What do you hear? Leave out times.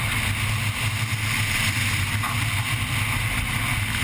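Onboard sound of a Honda Civic Type R N3 rally car driving a gravel stage: its engine running hard, with tyre and gravel noise and wind, steady throughout.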